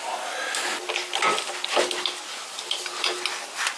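A socket wrench clicking and ticking on the crankshaft pulley bolts, which are held against crankshaft rotation and tightened toward 20 Nm. The clicks come irregularly, with a sharper one about one and a half seconds in.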